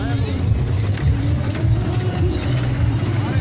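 Children's fairground ride running: toy cars rolling around a rail track with a steady low rumble and scattered clicks, under crowd chatter and children's voices.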